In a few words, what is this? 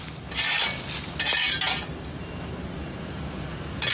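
scraping tool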